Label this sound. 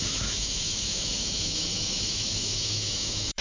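spray gun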